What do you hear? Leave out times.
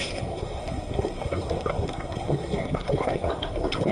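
Muffled underwater sound heard through a camera housing: a steady watery wash with faint crackling.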